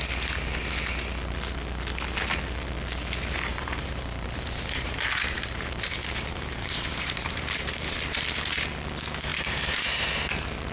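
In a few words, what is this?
book pages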